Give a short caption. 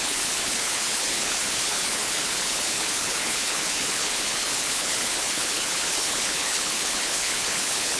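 Steady, loud white-noise hiss, unchanging throughout, of the kind played in a courtroom to mask a bench conference from the jury and the public.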